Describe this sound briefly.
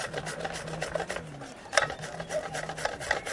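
Red cabbage being sliced on a handheld mandoline.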